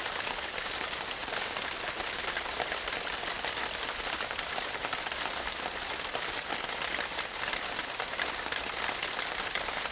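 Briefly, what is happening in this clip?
A steady crackling hiss made of many fine ticks, even in level throughout, like rain on a surface or static.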